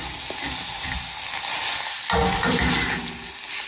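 Metal utensils stirring and scraping scrambled eggs in a small metal saucepan, with a faint sizzle. About two seconds in, a sharp metallic clank of utensil on pan rings briefly.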